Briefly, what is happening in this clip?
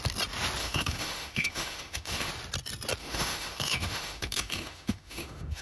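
Metal hand trowel digging into soil and dry leaf litter: irregular sharp scrapes and clinks as the blade works into the ground and strikes stone.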